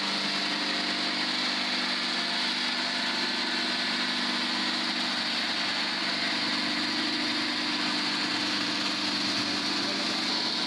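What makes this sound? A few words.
onion grinder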